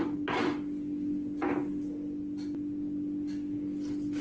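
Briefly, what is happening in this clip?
Kitchen knife cutting boiled potato, avocado and tomato on a wooden cutting board: irregular taps of the blade against the board, with a steady low hum beneath.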